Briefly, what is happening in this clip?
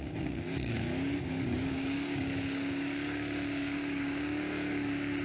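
Lifted Chevy mud truck's engine revving up.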